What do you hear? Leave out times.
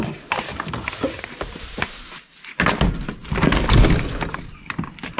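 Knocks and thunks of things being handled and moved about.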